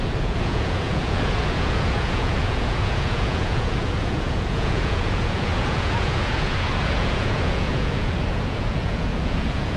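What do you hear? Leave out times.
Steady, loud rush of the falling water at Niagara Falls.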